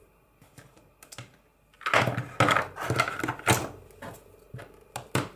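Clicks and knocks of craft supplies being handled and set down: ink blending tools and a tray of ink pads being cleared off a cutting mat. The clatter is thickest from about two seconds in.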